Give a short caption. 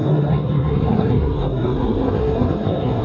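The piston engine and propeller of a Van's RV light aircraft running steadily in cruise, heard from inside its cockpit.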